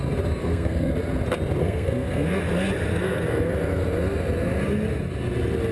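Several race snowmobile engines idling and blipping their throttles together, their pitches wavering up and down over a steady low rumble.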